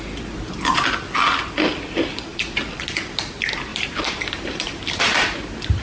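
Clear plastic candy wrapper crinkling as it is handled: a run of short, irregular crackles.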